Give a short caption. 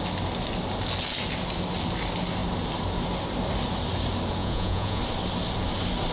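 Water heating in an aluminium frying pan on a gas burner, with jelly powder added: a steady hiss with light crackling as it starts to simmer.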